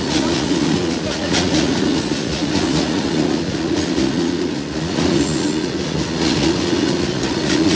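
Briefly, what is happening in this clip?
Long freight train of wagons rolling past behind twin WAG-9 electric locomotives: a steady, loud rumble of wheels on rail with scattered clicks over the rail joints.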